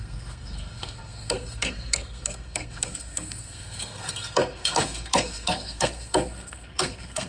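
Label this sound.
knocking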